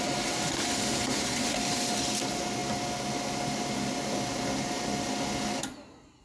Sound effects > Objects / House appliances
MACHOffc-Samsung Galaxy Smartphone Copier, Copying Paper, Printing Out Nicholas Judy TDC
A copier copying paper and printing out paper.
copier, copy, paper, Phone-recording, print-out